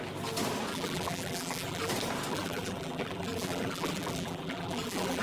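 Pitney Bowes Relay 4500 folder-inserter running, a steady mechanical whir with scattered clicks and a short repeating tone every two to three seconds.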